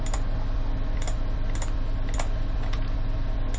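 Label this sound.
computer keyboard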